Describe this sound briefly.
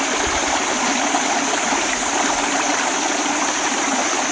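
Shallow rocky stream running over stones: a steady rush and trickle of water.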